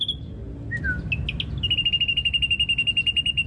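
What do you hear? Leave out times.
Ashy drongo singing.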